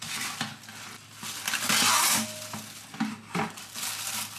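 Plastic cling film crinkling and rustling as it is stretched over a stainless steel bowl and pressed around the rim, with one short loud rip about halfway through as the sheet is torn off the roll.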